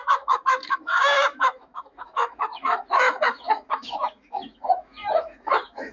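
Hens clucking in a quick run of short calls, with a louder, harsher burst about a second in, as an Aseel hen is grabbed and lifted out of its cage.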